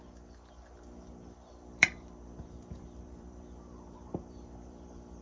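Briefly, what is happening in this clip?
Metal spoon clinking and knocking against a ceramic plate as avocado is scooped onto it: a few sharp clinks.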